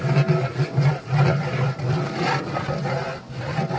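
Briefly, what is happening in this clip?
Long iron spatula scraping and stirring onions frying in oil in a large aluminium cooking pot: loud, repeated metal-on-metal scraping strokes against the pot.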